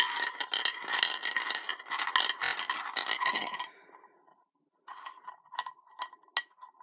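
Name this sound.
mini eggs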